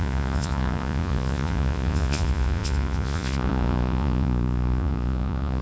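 Steady street traffic noise, with a low engine hum swelling about two thirds of the way through as a vehicle passes, and a few sharp clicks.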